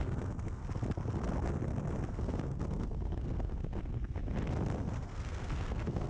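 Wind buffeting the microphone on a moving rigid inflatable boat: a loud, steady rumbling rush.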